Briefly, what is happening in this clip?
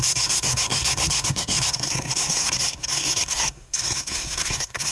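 Rapid hand-worked scraping and rubbing strokes on the bare steel body panels of a Subaru Impreza GC8, as the sound-deadening material is stripped off.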